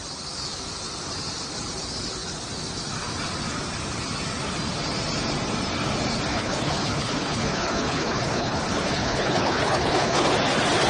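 Suspended monorail train approaching and pulling into the station, its running noise growing steadily louder.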